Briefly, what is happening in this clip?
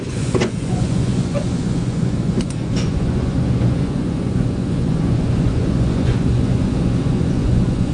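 Tram running.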